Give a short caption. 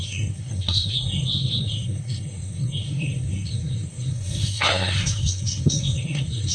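Small birds chirping and twittering around a rice paddy.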